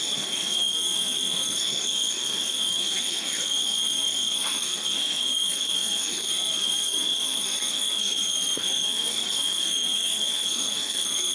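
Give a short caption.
Chorus of tropical forest insects: several high-pitched tones held steadily without a break.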